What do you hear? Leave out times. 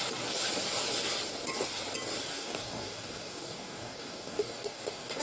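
Vegetables frying in a kadai, sizzling steadily while a long metal spatula stirs them, scraping and clicking against the pan.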